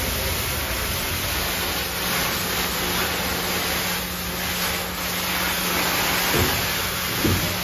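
A fire hose sprays a steady jet of water onto a carrier's steel anchor chain, a continuous hiss and splash, with a low steady hum underneath from about one and a half seconds in. Two short knocks sound near the end.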